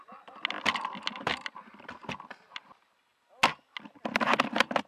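Irregular sharp cracks and clicks on wood: airsoft BBs striking the wooden barricade and branches. The cracks come in a dense crackly cluster for the first two seconds, then a single crack, then another quick cluster about a second later.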